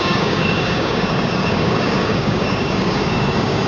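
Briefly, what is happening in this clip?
Bubble-type fish and meat washing machine's electric motor just switched on.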